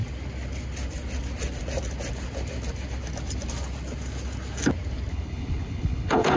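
Knife cutting into a striped bass: faint slicing and scraping over a steady low rumble, with a sharp knock about four and a half seconds in and a louder thump about six seconds in.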